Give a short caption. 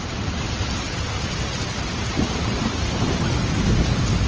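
Steady rain with rolls of thunder.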